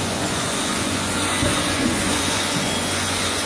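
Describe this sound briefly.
Syringe assembly line running: automatic assembly machinery and vibratory parts feeders give a steady hum and hiss, with rapid, irregular light clicking and clattering of parts.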